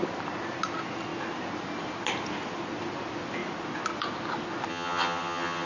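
A handful of sharp, irregularly spaced clicks over a faint steady hum, the loudest about two seconds in.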